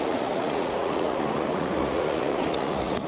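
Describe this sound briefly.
Steady rush of a shallow river running over stones and riffles.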